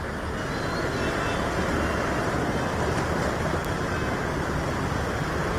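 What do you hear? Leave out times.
Outdoor sound of a flooded city street: a steady low rushing noise of traffic and water.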